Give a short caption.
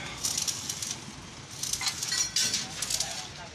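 Electric arc welding on a steel trailer frame, crackling and sizzling in several short spells that start and stop.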